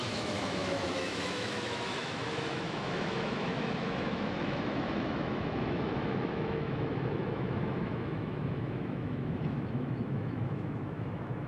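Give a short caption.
Boeing 777F freighter's GE90 turbofan engines on final approach, growing louder as the jet comes in low.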